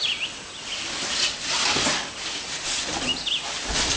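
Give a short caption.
Intermittent rustling and shuffling of belongings being handled, with a few faint bird chirps.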